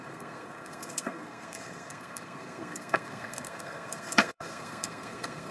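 Dogs' claws clicking and tapping on paving stones and a steel checker-plate cover: a handful of sharp clicks, the loudest near the end, over a steady outdoor hiss of distant traffic.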